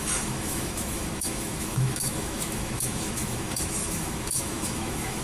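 Stiff puri dough being kneaded by hand against a stone counter, with short, sharp clicks about every three-quarters of a second and a soft thump about two seconds in.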